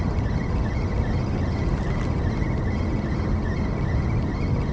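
Steady rushing outdoor noise with a low rumble, at an even level throughout, with no distinct events standing out.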